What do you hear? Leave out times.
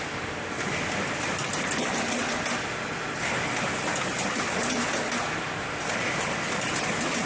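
Automatic carton partition assembly machine running.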